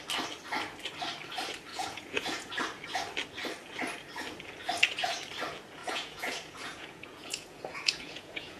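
A person chewing a mouthful of cheeseburger close to the microphone: irregular wet smacks and clicks, about two to three a second.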